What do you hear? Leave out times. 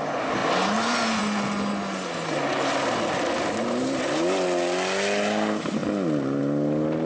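Rally car engines at full throttle on a gravel stage. The first climbs in pitch and holds high.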